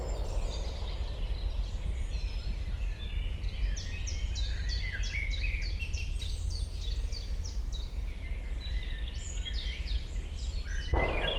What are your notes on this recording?
trying to catch (the sound of) a flock of escaping starlings, at the edge of Bażantarnia forest and golf resort, forest ambience, (Sony PCM D40, DPA4060)